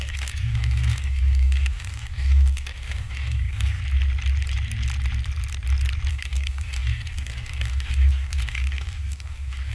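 Wind buffeting the microphone: a deep, uneven rumble that gusts up and down, with light scattered crackling on top.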